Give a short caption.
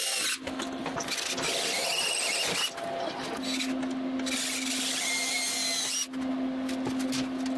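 Cordless drill boring holes through aluminum sheet flanges. The motor whines steadily while the bit squeals as it cuts, in several runs with short stops between holes.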